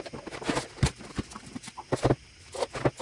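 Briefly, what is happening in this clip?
Scattered light clicks and knocks of black ABS and white PVC pipes and fittings being handled and shifted on sawhorses, irregular and quiet.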